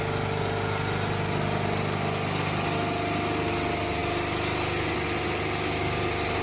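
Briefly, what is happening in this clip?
Automated quilt quilting and cutting line running: a steady mechanical hum with a held motor whine.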